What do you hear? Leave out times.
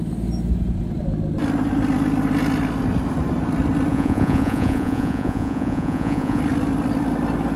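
Old Caterpillar D8 bulldozer's diesel engine running steadily.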